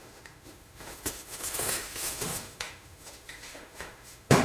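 Handling noises: cardboard mesh packaging rustled and scraped as it is moved and set aside, with one sharp knock near the end.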